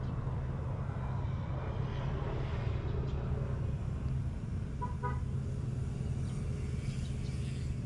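Steady low engine drone, with a short honk-like toot of two or three quick notes about halfway through.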